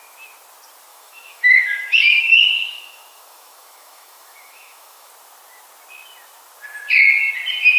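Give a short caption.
Common blackbird singing.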